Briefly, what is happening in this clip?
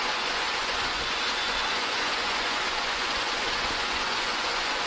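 Steady background hiss and room noise from an open microphone, with a faint low rumble and no distinct events.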